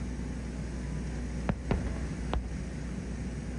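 Aerial fireworks shells bursting at a distance: about three sharp bangs a little before the middle, over a steady low rumble.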